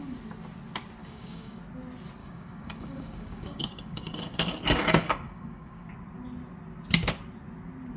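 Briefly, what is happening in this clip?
Kitchen containers being handled.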